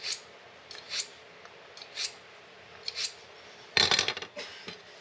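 Fillet knife drawn through a handheld pull-through sharpener, one short stroke about every second, four times. About four seconds in comes a louder clatter of knocks.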